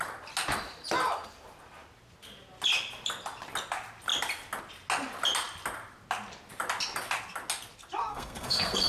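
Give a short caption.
Table tennis rallies: the ball clicking back and forth off bats and table in quick runs of sharp pings, with stretches between points.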